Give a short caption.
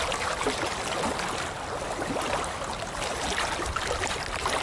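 Small waves on a wide river lapping and splashing.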